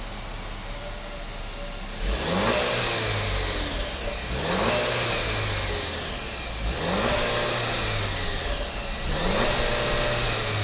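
A 2019 Jeep Cherokee Trailhawk's 2.0-litre turbocharged inline-four idling through its dual exhaust, then revved four times, each rev rising in pitch and falling back to idle.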